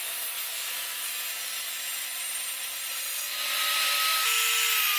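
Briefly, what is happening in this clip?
Power tools in turn. First a router's high whine, whose pitch sags several times as wood is fed into the bit.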